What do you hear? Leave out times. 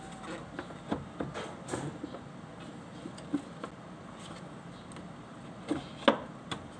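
Plastic engine air filter housing of a Nissan Navara being closed: the lid knocked and pressed into place and its clips snapped shut.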